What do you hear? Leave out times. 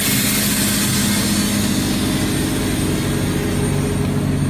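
Oxygen-fed ozone generator equipment running with a steady low mechanical hum.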